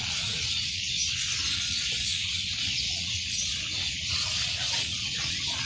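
Dense, steady chorus of many high-pitched calls from a large flock of birds gathering to roost at dusk, over a low steady rumble.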